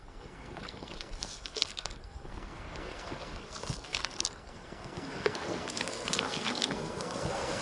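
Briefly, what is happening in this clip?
Small boat being paddled across water: irregular splashes and knocks of the paddle strokes.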